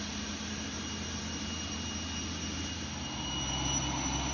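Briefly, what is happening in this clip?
Steady high-pitched jet turbine whine over a low rumble from a Boeing 747-400 on pushback.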